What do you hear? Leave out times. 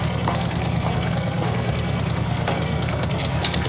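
Yanmar SV08-1 mini excavator's diesel engine running steadily with a fine, even clatter.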